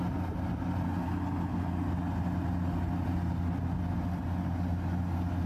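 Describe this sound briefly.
Rice combine harvester running steadily while cutting a rice field: a constant, even engine drone with a strong low hum.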